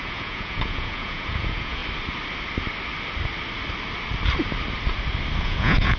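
Steady rush of a river running close by, with footsteps on a muddy trail, and two sharp knocks about five and a half seconds in.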